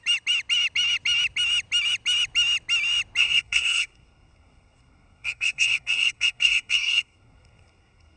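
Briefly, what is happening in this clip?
Osprey calling close to the microphone.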